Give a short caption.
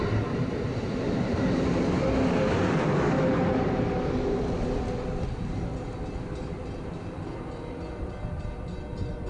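Amtrak Acela Express high-speed trainset sounding its horn.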